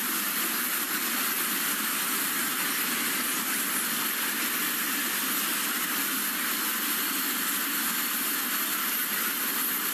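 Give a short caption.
A loud, steady wall of noise from many video soundtracks played on top of one another, blended into an even roar in which no single voice or sound stands out.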